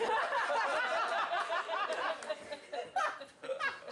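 Theatre audience laughing, many voices at once, loud, then thinning into scattered laughs after about three seconds.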